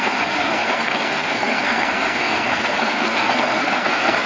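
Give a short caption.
Water pouring steadily from an artificial rock waterfall into a shallow pool, a continuous splashing rush.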